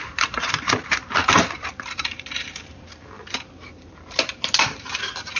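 Hard plastic toy parts clicking and clattering as a toy cage and dinosaur figure are handled and freed from clear plastic packaging. It is a string of sharp clicks and knocks, loudest about one and a half seconds in and again near the end.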